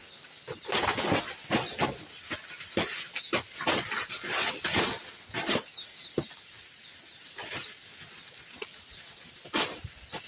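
A sharp hand-held clearing blade slashing through brush: a quick, irregular run of swishing cuts with crisp hits, easing off briefly about two-thirds through before a few more strokes.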